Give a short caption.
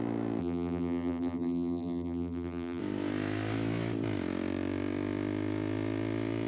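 Quad bike (ATV) engine driven hard at speed. The engine note climbs in pitch and drops back sharply several times as the rider accelerates and shifts.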